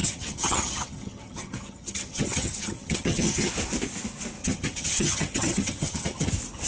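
Two boxer dogs play-fighting on a tile floor: claws clicking and scrabbling on the tiles in quick irregular bursts, with short dog noises mixed in.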